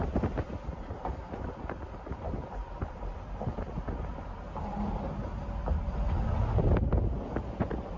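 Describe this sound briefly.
Wind buffeting the microphone.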